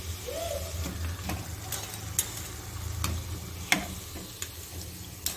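Steel slotted spoon clinking against a wire frying strainer and a steel kadai as fried vadas are lifted out of hot oil: a few sharp, scattered clinks over the faint sizzle of the oil.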